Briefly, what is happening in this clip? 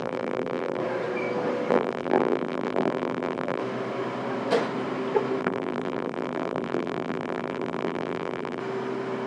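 Interior sound of a JR Kyushu 415 series 1500-subseries electric train car (MoHa 415-1512): a steady hum with several constant-pitch tones and a few light clicks, at an even level.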